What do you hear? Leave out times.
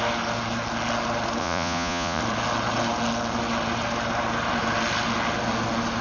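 Sikorsky S-76C+ helicopter taxiing, its twin Turbomeca Arriel turboshaft engines and rotors running steadily. The sound grows louder as the helicopter comes closer.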